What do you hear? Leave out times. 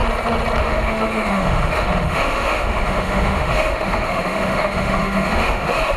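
Nitro glow-plug engine of an HPI Savage XL RC monster truck, heard from on board.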